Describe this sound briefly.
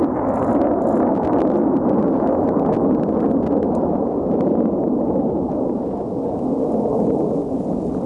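A pair of Marine F-35B Lightning II jets flying past in formation.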